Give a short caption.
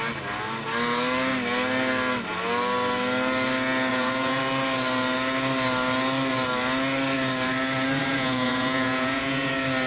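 Ski-Doo snowmobile engine running hard at high revs as the sled climbs a snowy slope, its pitch holding high and wavering slightly with the throttle.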